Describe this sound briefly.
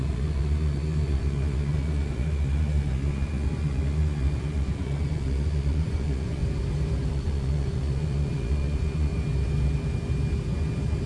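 Fokker 100 flight-deck noise on final approach: a steady low rumble of airflow and the twin rear-mounted turbofan engines, with a faint high whine that comes and goes.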